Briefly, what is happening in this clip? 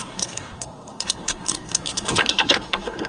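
Socket ratchet wrench clicking in short runs of rapid ticks as a nut is turned, with brief pauses between swings.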